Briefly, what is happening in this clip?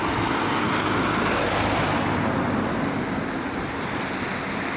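Steady road traffic noise.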